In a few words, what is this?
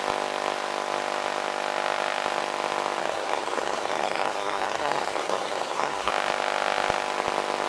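electric motor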